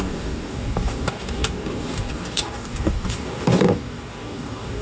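A plastic quart oil bottle and a shop rag being handled: a few light clicks and taps, then one short dull knock about two-thirds through as the bottle is set down.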